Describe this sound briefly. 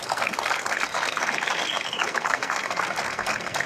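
Crowd of rally participants applauding, steady clapping from many hands.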